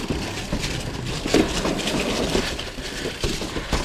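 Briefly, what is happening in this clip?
Mountain bike riding over a leaf-covered dirt and rock trail: tyres rolling with a low rumble, and the chain and frame rattling and knocking over bumps.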